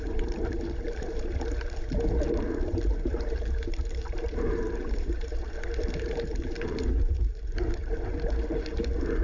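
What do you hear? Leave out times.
Muffled sloshing and gurgling of seawater around a camera held underwater while snorkeling, with a steady low rumble and irregular surges.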